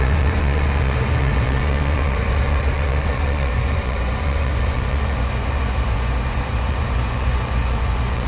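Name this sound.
hum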